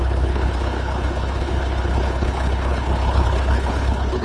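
Vintage tractor engine idling steadily at a constant low pitch.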